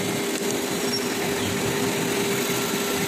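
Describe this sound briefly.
A workshop machine running with a steady hum and a held tone.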